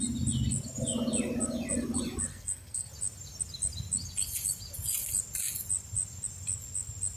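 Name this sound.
insect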